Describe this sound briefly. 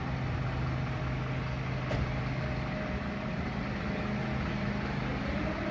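Fire engine's diesel engine running steadily while stationary.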